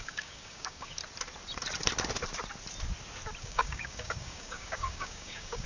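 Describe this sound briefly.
A flock of free-range desi chickens clucking and calling now and then, with short scattered clucks throughout.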